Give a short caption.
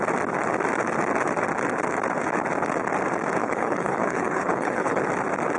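Suzuki GSF650 Bandit's inline-four engine cruising at a steady speed, blended with a constant rush of wind and road noise with no change in pace.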